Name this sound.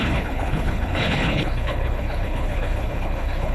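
tractor engine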